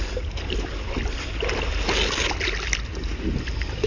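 Water sloshing around a large wels catfish held in the shallows, over a steady wind rumble on the microphone; the splashing is strongest about two seconds in.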